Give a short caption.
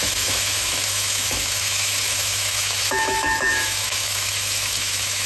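Diced onion, carrot and celery sizzling steadily as they fry in a heavy pot, stirred with a spoon.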